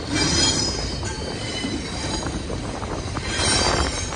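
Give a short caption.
Double-stack intermodal well cars rolling past, with wheel squeal rising at intervals.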